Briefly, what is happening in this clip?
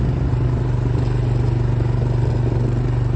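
ATV engine running at a steady, even pitch while riding along a dirt trail.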